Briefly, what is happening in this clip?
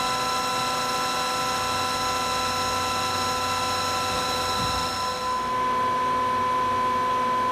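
Star SV-32 CNC Swiss-type lathe running with a steady whine of several pitches at once.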